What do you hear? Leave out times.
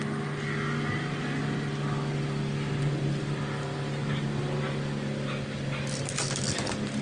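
A steady low machine hum with several fixed pitches, like a running motor, runs throughout. Over it come scattered sharp clicks and knocks from a mountain bike being ridden.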